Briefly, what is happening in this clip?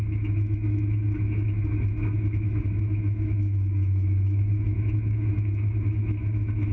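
A vehicle's engine running at steady revs while driving over a gravel dirt road, with tyres crunching on the gravel.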